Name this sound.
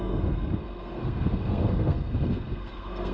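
bucket truck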